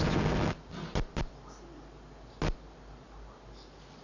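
Loud crackling noise and hum through a PA system cuts off abruptly under a second in, followed by three sharp clicks and then quiet room tone: audio trouble while the sound for a video playback is being connected.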